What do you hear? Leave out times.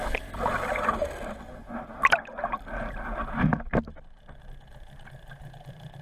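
Muffled water rush and low rumble heard through a GoPro's underwater housing towed behind a trolling boat.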